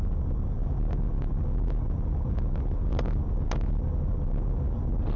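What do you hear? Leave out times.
Car driving, heard through a dash camera inside the cabin: a loud, steady low rumble of engine and road noise.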